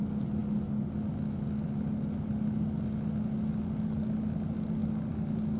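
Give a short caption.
Steady low drone of distant motor vehicle engines, unchanging throughout.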